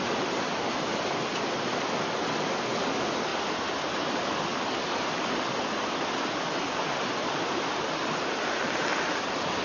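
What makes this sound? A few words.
river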